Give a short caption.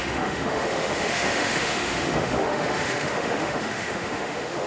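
Diesel cargo truck driving with a modified 'jet darat' exhaust that gives a loud, jet-like whoosh, heard from close behind.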